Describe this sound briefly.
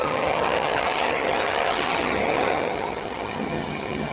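A PKP Intercity EU160 Griffin electric locomotive and its passenger coaches run in along a station platform.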